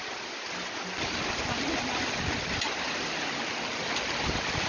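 Steady rushing noise of wind blowing across open ground. A brief sharp tick comes about three seconds in and a fainter one about a second later.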